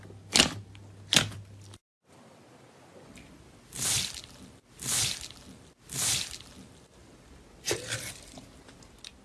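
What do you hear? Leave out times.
Hands squeezing and stretching slime, making wet pops and squelches. A few separate ones come first.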